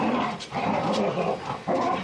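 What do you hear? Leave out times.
Two dogs play-fighting and growling.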